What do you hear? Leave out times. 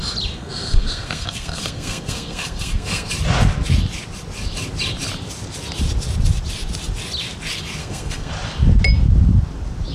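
Flat paintbrush scrubbing a sage-green color wash onto rough, weathered cedar in many quick back-and-forth strokes, a scratchy rubbing.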